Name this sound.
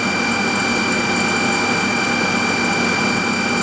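spalling specimen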